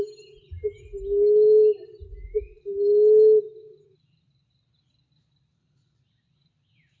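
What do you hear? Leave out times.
Emerald dove cooing.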